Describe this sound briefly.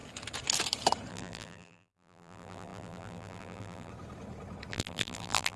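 Car tyre rolling slowly over hard plastic toys, cracking and crunching them in several separate passes, each a cluster of sharp snaps. The car's engine runs low and steady underneath.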